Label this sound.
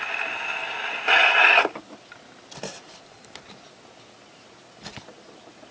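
gramophone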